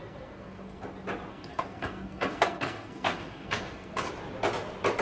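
Irregular clicks and taps of a screwdriver and screws against the machine's metal panel as it is fitted, over a steady low hum.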